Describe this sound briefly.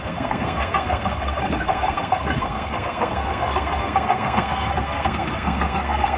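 Diesel engine of heavy earthmoving equipment running steadily, its level rising and falling a little.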